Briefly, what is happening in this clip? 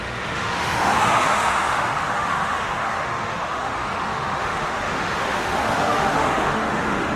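Jet airliner engine noise, with wind rumbling on the microphone.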